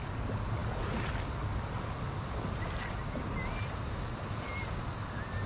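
Steady rushing of creek water pouring over a low concrete weir.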